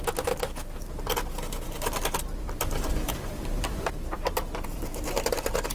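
Irregular light clicks and ticks of a small screwdriver working the screws in a laptop's opened underside, with plastic and metal parts knocking as they are handled.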